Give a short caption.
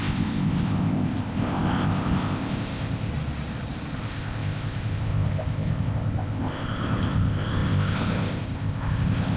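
Off-road 4x4 engines working through deep mud, revving up and easing off again and again as the vehicles climb ruts.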